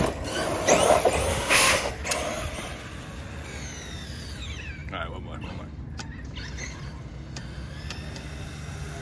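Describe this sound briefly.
Traxxas Revo 2.0 RC truck running on the street, its motor whining up in pitch as it accelerates, with several louder stretches as it speeds past on the pavement.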